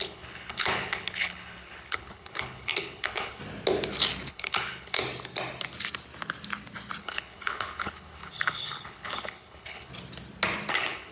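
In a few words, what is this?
slime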